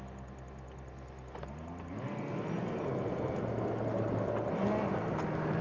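Car engine idling steadily, then, just under two seconds in, rising in pitch as the car pulls away and accelerates, with tyre and road noise building and growing louder.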